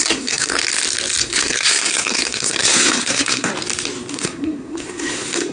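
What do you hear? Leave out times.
Foil trading-card pack wrappers crinkling and rustling as packs are torn open and handled, a long run of irregular crackles, with a faint steady hum underneath.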